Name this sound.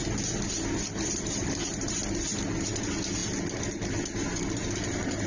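spice grinder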